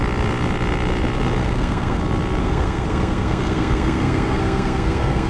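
Honda Titan 2000 motorcycle with a built-up 240cc OHC single running at steady high revs through a GRS aftermarket exhaust while cruising at speed. The engine note holds one pitch throughout, under heavy wind rush on the microphone.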